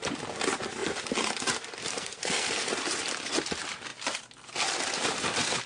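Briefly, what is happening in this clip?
Paper packing and a cardboard box crumpling and rustling as they are handled, with many small crackles; a white paper bag is pulled out of the box.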